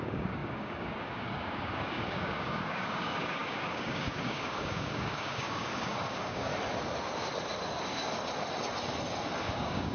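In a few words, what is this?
jet airliner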